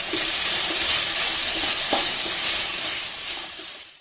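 Sliced onions and ginger-garlic paste sizzling in hot gingelly (sesame) oil in a kadai, stirred with a wooden spatula, with a few short scrapes. The sizzle fades and cuts off briefly near the end.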